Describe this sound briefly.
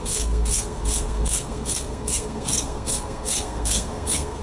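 Scissors cutting fiberglass cloth.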